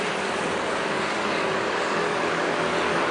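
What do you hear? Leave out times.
Steady road traffic noise.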